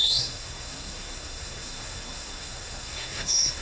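A bird chirping twice: a short wavering high chirp at the start, and a shorter, higher one near the end, over a faint low room hum.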